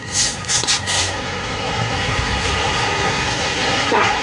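A few light metallic clinks from tools working at a Honda CD 70's rear wheel axle, then a steady background rush of noise, with a short pitched blip about four seconds in.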